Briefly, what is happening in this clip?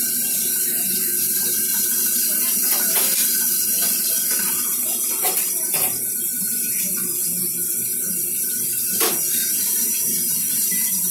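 Kitchen faucet running into a stainless steel sink, with scattered knocks and clinks of a hand working in the basin.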